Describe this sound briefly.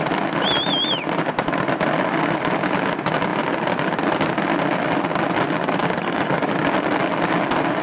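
Fireworks: a dense barrage of aerial shells bursting and crackling so closely together that they merge into one continuous rumble.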